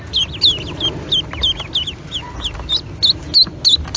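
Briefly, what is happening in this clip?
Newly hatched ducklings peeping.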